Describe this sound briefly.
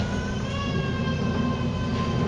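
PA system feedback.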